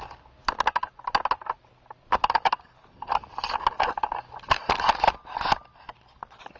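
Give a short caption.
Handling noise on a camcorder's microphone as the camera is picked up and moved.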